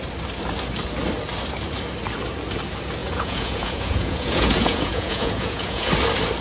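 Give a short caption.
Metal shopping cart rolling across parking-lot asphalt.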